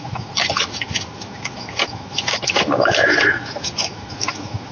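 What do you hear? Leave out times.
Small scissors snipping through paper while cutting out a small paper image: faint, irregular clicks and snips, dozens of them spread unevenly.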